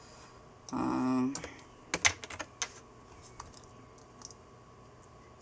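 Computer keyboard and mouse clicks: a quick cluster of sharp clicks about two seconds in, then a few faint ones, as a video render is started. Just before the clicks comes a brief hummed voice sound, the loudest thing here. A faint steady hum runs underneath.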